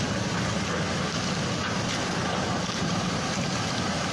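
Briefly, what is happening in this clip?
A 4x4's engine idling steadily, with a few sharp clicks and knocks.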